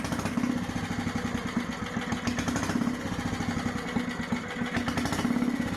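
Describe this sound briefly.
Single-cylinder Briggs & Stratton engine of an old Bolens garden tractor running at low throttle.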